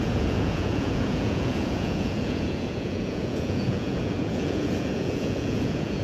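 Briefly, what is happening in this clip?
Canadian Pacific freight train of enclosed autorack cars rolling past close by: a steady, loud, low noise of steel wheels running on the rails.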